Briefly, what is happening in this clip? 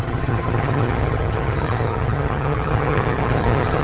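Single-cylinder engine of a Yezdi motorcycle running steadily as it rides along.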